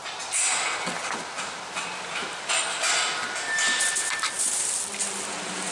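Dry straw bedding rustling and crackling underfoot in irregular bursts, as of footsteps moving through hay.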